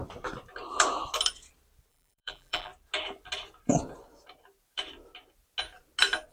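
A short clatter, then scattered light metallic clicks and ticks of a spanner and small steel bolts and fittings being worked and handled as the oil feed and rear timing cover come off a bare engine block.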